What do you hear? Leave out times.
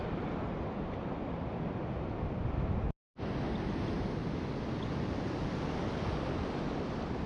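Surf breaking and foamy wash running over the sand, a steady rushing noise.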